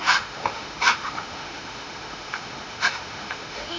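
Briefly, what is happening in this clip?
Computer mouse clicking: about ten short clicks spread unevenly, several coming in quick pairs like double-clicks.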